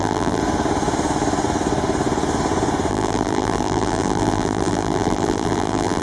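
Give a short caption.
Engine running steadily at an even speed, with a constant low hum and no changes in pitch or load.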